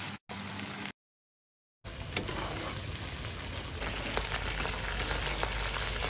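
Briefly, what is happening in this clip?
Whole spices frying in hot oil in a cooking pot, sizzling steadily as the base for biryani is started.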